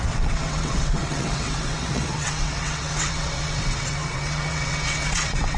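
Outdoor street ambience with road traffic: a steady low hum under irregular low rumbles, with a few faint clicks.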